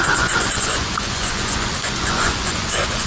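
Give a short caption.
Pen tip scratching on paper in quick, irregular scribbling strokes as shading is filled in, faint throughout.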